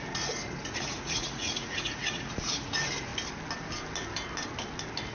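Metal spatula scraping and clinking against an iron kadai as a thick egg and chili-paste mixture is stirred: a quick, irregular run of scrapes and taps that thins out near the end.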